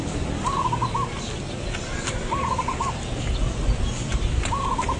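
A bird calling three times, each a short phrase of a few quick notes, about two seconds apart. Faint clicks of stranded wire being twisted by hand into a splice sound beneath it.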